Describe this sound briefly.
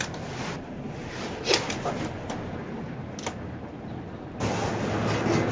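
Masking tape being laid, rubbed down and trimmed with a snap-off craft knife on the cast-iron body of a Record No. 3 vice.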